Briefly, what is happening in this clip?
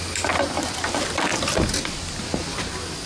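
Handling noise: scattered clicks, rattles and scrapes of a landing net and a hook-removal tool as a hook is worked out of a caught turtle's mouth, in three short clusters. A steady high chirring of insects runs underneath.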